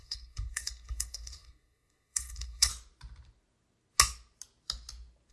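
Typing on a computer keyboard: a quick run of keystrokes for about two seconds, then a few scattered key presses, with one sharp, louder keystroke about four seconds in.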